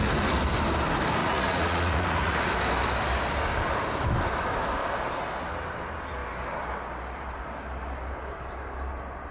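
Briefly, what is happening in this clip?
A car driving past.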